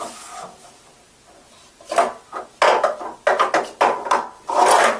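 Plastic sport-stacking cups clacking against each other and the table as a 3-3-3 stack is built and taken down: a quick, irregular run of knocks starting about two seconds in.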